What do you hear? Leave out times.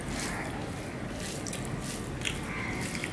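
Close-up eating sounds of mutton kacchi biryani being eaten by hand: chewing and lip smacks, with fingers squishing and mixing the rice on the plate.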